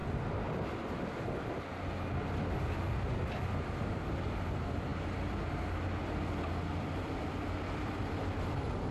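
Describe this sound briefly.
Heavy diesel engines of a tipper dump truck and a Shantui crawler bulldozer running steadily under load, with the rumble and clatter of dirt and rock sliding out of the raised dump body.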